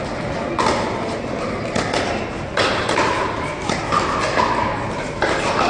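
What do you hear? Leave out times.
Pickleball paddles striking the hard plastic ball during a rally.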